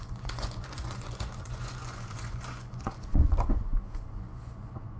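Small clear plastic jewelry bag crinkling as it is handled and opened. About three seconds in there is a sharp thump, the loudest sound, followed by a few light clicks.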